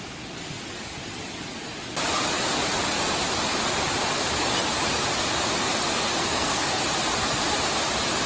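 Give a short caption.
Small waterfall cascading over limestone ledges.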